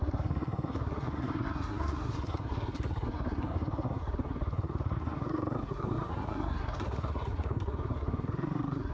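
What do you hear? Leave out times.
Dirt bike engine ridden hard off-road, its pitch rising and falling again and again with the throttle and the gear changes, with scattered knocks and rattles over rough ground.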